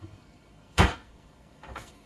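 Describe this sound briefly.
A kitchen knife chopping through a cassava root onto a wooden cutting board: irregular sharp knocks.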